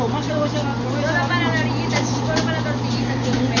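Corn grinding mill's motor running with a steady low hum while it grinds corn into masa, with voices talking over it.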